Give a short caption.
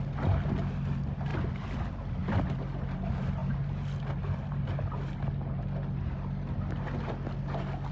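A boat's motor running at a steady low hum, with wind buffeting the microphone and water splashing.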